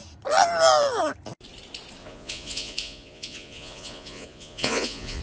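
French bulldog giving two drawn-out howling whines, each rising then falling in pitch, in answer to being asked to wish someone happy birthday. After a cut, a scatter of light clicks and knocks, with one louder rasping sound a little past four and a half seconds in.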